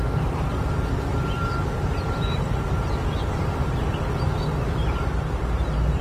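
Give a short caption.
Norfolk Southern diesel locomotives running, giving a steady low rumble.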